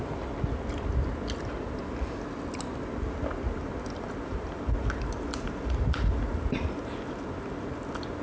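Close-miked eating sounds: chewing, with scattered sharp crackles and clicks as the shell of a cooked spiny lobster is pried apart by hand. The loudest cracks come about halfway through.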